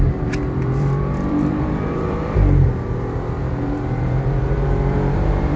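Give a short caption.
BMW 318i engine, remapped to 190 hp, revving up under hard acceleration during a timed acceleration run.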